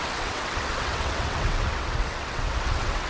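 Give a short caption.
Wind rumbling and buffeting against the microphone over a steady rushing hiss of wind and small waves washing onto the shore.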